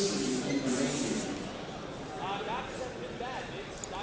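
A man's voice during the first second and a half, then faint distant voices over the murmur of a large hall.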